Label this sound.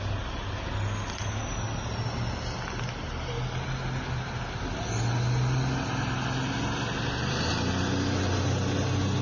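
fire engine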